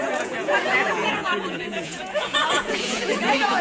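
Many people talking over one another: a lively chatter of overlapping voices, no single speaker standing out.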